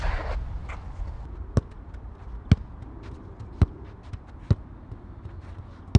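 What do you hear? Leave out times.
A football kicked back and forth between two players on a hard games court.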